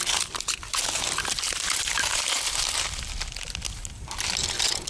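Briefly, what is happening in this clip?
Footsteps in sandals crunching over a loose gravel and stone shore, with stones clicking and shifting underfoot in an uneven run of crunches.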